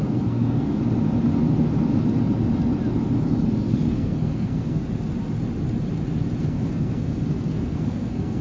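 Steady low drone of an Airbus A380 in flight, engine and airflow noise heard from inside the passenger cabin, easing slightly about three and a half seconds in.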